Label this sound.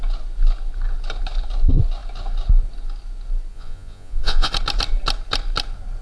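paintball marker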